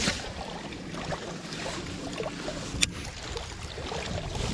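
Wind buffeting the microphone in a steady low rush, broken by a few sharp clicks.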